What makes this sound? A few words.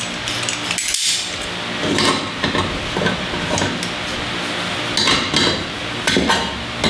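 hand tools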